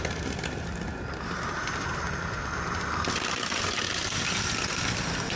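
A tin can of molten lead scraping and clicking against a bench vise as the lead is poured, with a cluster of clicks and scrapes loudest about three to five seconds in, over a steady hiss that comes in about one and a half seconds in.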